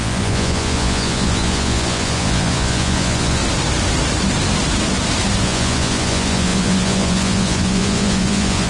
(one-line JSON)
{"title": "Tempelhofer Feld, Berlin, Deutschland - wind in poplar trees", "date": "2012-06-17 11:15:00", "description": "a nice breeze in a group of poplar trees on Tempelhofer Feld.\n(tech: SD702 2xNT1a)", "latitude": "52.48", "longitude": "13.40", "altitude": "42", "timezone": "Europe/Berlin"}